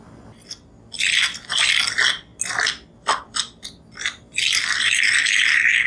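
A metal fork stirring sugar, brown sugar and ground cinnamon in a ceramic bowl. The gritty scraping strokes start about a second in, with several short strokes in the middle and a longer stretch of steady stirring near the end.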